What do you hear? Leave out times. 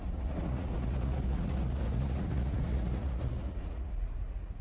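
N700-series Shinkansen train passing through the station at high speed without stopping.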